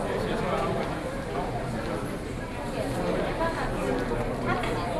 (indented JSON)
{
  "title": "National Taiwan University Hospital - Hospital",
  "date": "2012-10-09 16:06:00",
  "latitude": "25.04",
  "longitude": "121.52",
  "altitude": "33",
  "timezone": "Asia/Taipei"
}